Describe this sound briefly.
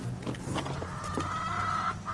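Backyard chickens clucking.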